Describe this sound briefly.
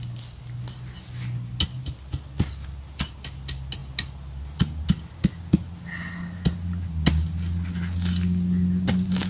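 Dead turf being cut and torn out by hand with a small kitchen paring knife.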